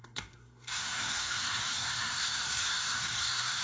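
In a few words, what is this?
electric screwdriver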